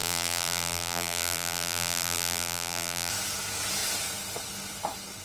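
Water poured into a pot of hot oil-fried tomato-onion masala, hissing and sizzling as it turns to steam, the hiss slowly dying down over several seconds. A couple of light clicks near the end.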